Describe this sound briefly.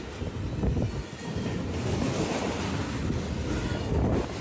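Freight cars of a CSX train rolling past close by.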